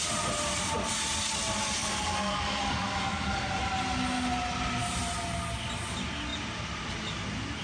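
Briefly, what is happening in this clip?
Sydney Trains Millennium (M set) double-deck electric train running in along the platform and braking. Its traction motors whine in several tones that fall steadily in pitch as it slows, over a rumble of wheels on rail.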